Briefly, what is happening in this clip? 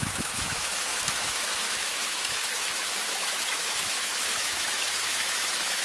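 Water of a pondless waterfall splashing and trickling over stones in a steady rush.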